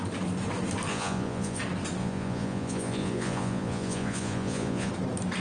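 Irregular clicks and taps of a computer keyboard and mouse being used, over a steady low hum.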